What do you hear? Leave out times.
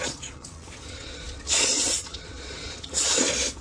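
Close-miked wet mouth sounds of someone biting and chewing braised lamb off the bone.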